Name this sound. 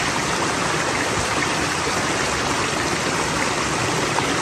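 stream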